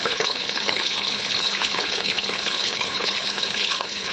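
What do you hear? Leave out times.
Chopped onions, tomatoes and green chillies hitting hot oil in an aluminium pressure cooker.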